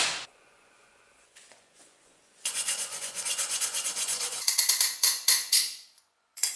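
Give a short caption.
Small hand tools scraping and rubbing on the metal parts of an old gasoline blowtorch, with a few sharp clicks. A steady rubbing stretch gives way to runs of quick scraping strokes.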